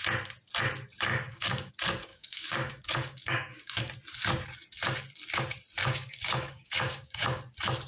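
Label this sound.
knife chopping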